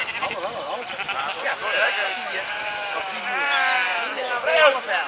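A penned flock of sheep bleating, many calls overlapping, with a louder burst of bleats about three and a half to four and a half seconds in.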